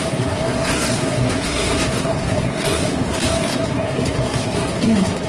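Steady background hum and hiss with one constant tone running through it, broken by a single small click about two and a half seconds in and a short falling voice-like murmur near the end.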